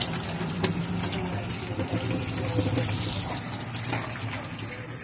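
Kitchen tap running into a stainless-steel sink as a hand is rinsed under it: a steady rush of water.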